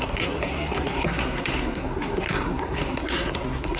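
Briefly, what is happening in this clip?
Cats licking a lickable treat from a squeeze tube held in a hand: faint, wet tongue smacks and small clicks.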